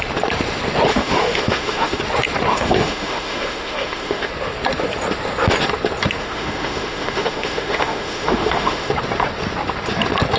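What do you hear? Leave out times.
Dogs pushing a plastic football about in grass: irregular light taps and rustles, with a few sharper clicks scattered through.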